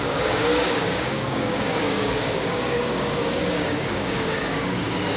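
A field of dirt late model race cars running at racing speed around the track, their V8 engines making a loud, steady din.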